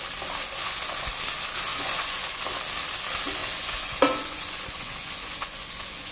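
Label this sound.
frying food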